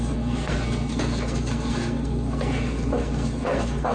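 A spoon stirs partly frozen broccoli in a metal pot, giving scattered light clicks and scrapes as the pieces knock against each other and the pot. A steady low hum runs underneath.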